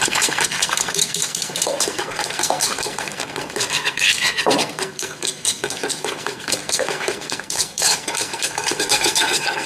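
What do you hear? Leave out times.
A utensil rapidly stirring a milk-and-egg mixture in a pot, in quick, even strokes that clink against the pot.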